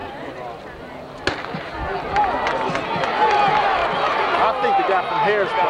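A single starter's pistol shot about one and a half seconds in, then spectators cheering and shouting, louder from then on.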